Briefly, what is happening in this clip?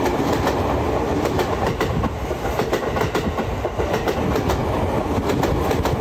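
Train wheels rolling past close by, clattering over rail joints in a loud, steady clickety-clack of repeated clicks over a rumbling roar.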